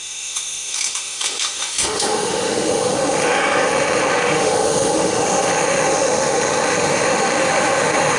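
A few sharp clicks, then a hand-held gas blowtorch burns with a steady hiss for about seven seconds before it is shut off suddenly. The torch is heating old gasket residue on a metal engine seal housing to soften it for scraping.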